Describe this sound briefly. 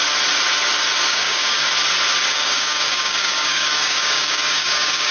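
Angle grinder with a flap disc grinding the rusty, gnarly edge of a swivel hub housing to clean up the mating surface for a new dust seal.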